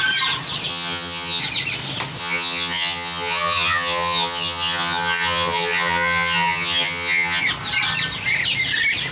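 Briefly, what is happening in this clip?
Chickens clucking in the background, over a dense, fast chatter of short high chirps.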